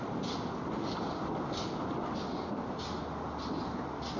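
GWR 1366-class 0-6-0 pannier tank locomotive No. 1369 moving slowly under steam. Its exhaust beats in short, hissy chuffs a little under two a second.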